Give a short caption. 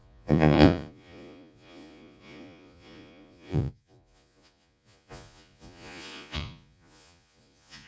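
Handling noise from a rough log blank and its metal faceplate being fitted to a wood lathe.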